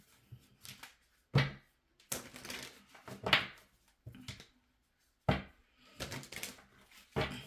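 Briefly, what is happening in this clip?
Tarot cards being handled on a table: a series of sharp, irregular slaps and clicks as cards are shuffled and laid down.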